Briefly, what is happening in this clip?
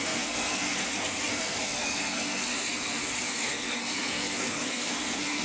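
Band sawmill running steadily: a continuous loud, high hiss with a faint hum beneath, unchanging throughout.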